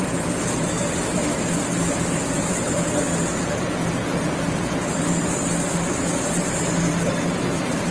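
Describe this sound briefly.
Steady low hum with an even hiss from a 500-series Shinkansen standing at the platform, its onboard equipment running while it waits.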